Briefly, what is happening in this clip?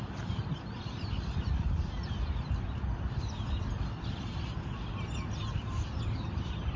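Birds chirping faintly and often, over a steady low rumble that swells and fades.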